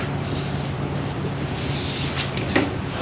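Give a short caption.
Lines being drawn on paper: a few short scratching strokes with pauses between, over a low steady hum.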